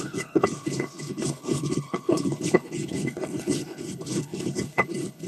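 Hand stone (batta) being rubbed back and forth over a flat stone slab (sil), grinding wet spice paste for masala: rhythmic gritty scraping with frequent sharp stone knocks. A faint, thin wavering tone sounds underneath.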